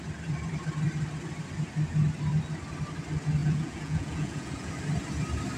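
Diesel engine of a KAI CC206 diesel-electric locomotive running as it draws a passenger train slowly along the platform, a low hum that swells and fades unevenly.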